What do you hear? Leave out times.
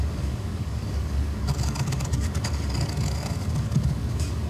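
Pencil scratching on paper in short spells of strokes, faint.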